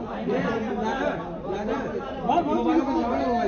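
Several men talking and calling out over one another, the chatter of photographers crowding around to take pictures.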